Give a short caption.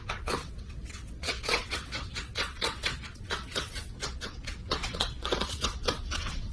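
Marmot chewing crunchy food held in its paws.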